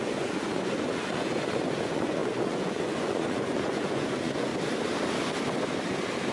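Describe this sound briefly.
Steady outdoor rush of wind and surf at the seashore, with wind blowing across the microphone.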